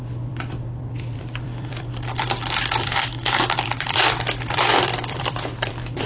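Foil trading-card pack wrapper crinkling and tearing as it is opened by hand: a run of crackly rustles starting about two seconds in and lasting about four seconds, loudest near the end.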